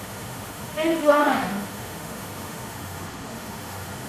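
Kitchen faucet running steadily into a stainless steel sink, with a short wordless vocal sound from a person about a second in.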